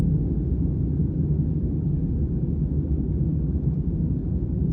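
Steady low roar of an airliner cabin in flight: engine and airflow noise with no sudden changes.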